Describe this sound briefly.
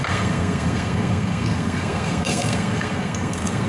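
A few light clicks and scrapes of a metal fork against a plate as noodles are twirled and lifted, over a steady low hum.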